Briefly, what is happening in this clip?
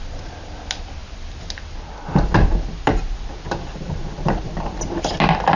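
Heavy electrical cable being handled and worked into a metal breaker panel: scattered clicks, rubs and knocks.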